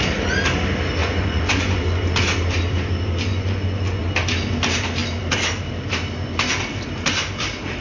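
Sri Lanka Railways M11 class diesel locomotive passing close with its engine running, then its passenger coaches rolling by, wheels clacking over rail joints and points. The low engine hum fades about halfway through while the irregular clacks go on.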